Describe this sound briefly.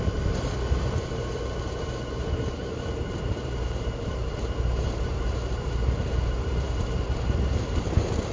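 Motorcycle running at low road speed, its engine note steady under road and wind rumble.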